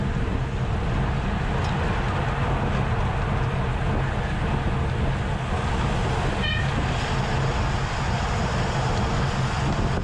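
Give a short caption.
Wind rushing over the microphone of a camera riding on a racing bicycle at speed: a steady, loud, low rumble with road noise underneath.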